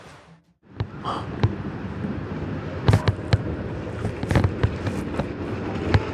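Steady outdoor rumble with scattered sharp pops and cracks, several of them bunched about three and four and a half seconds in, starting after a brief silence about a second in.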